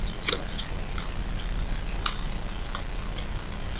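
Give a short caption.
Origami paper crackling as a folded paper crane is handled and its creases pressed by fingers: a scattering of short, sharp crinkles over a steady low hum.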